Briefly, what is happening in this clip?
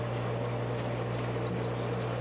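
Reef aquarium's water pumps running with a steady low hum over a constant rush of flowing, trickling water.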